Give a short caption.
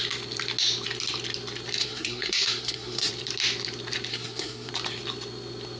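Pembroke Welsh Corgi chewing a dried buffalo trachea strip.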